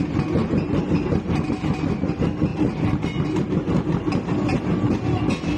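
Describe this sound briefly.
A row of bossed gongs struck rapidly with sticks in a steady, dense rhythm of quick ringing beats.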